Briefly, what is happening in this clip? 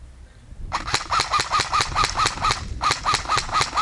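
Airsoft electric rifle firing on full auto in four bursts of rapid, evenly spaced shots.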